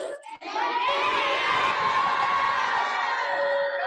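A classroom of children cheering and shouting together over a video call, a burst of thanks; the noise swells up about a second in and stays loud.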